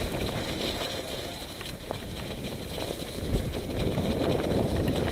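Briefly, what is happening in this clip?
Mountain bikes rolling downhill on a dirt trail covered in dry leaves: tyres rustling through the leaves, with small rattles and clicks as the bikes go over bumps.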